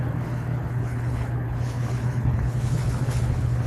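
Steady low mechanical hum, with an uneven rumble of wind on the microphone beneath it.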